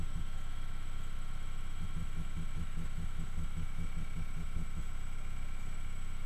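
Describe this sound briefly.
Wind rumbling and fluttering on the microphone, a steady low roar over a faint constant high tone.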